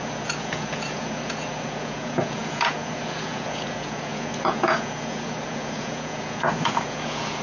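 Kitchenware clinking and knocking as a ceramic dish, a stainless steel mixing bowl and a spatula are handled on a wooden board: three short pairs of knocks a couple of seconds apart, over a faint steady hum.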